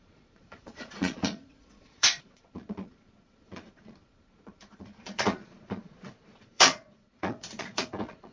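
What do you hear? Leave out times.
Aluminum radiator fan shroud and rivet hardware handled on a wooden workbench: irregular clanks, rattles and clicks.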